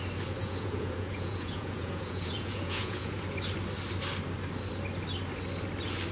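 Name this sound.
insect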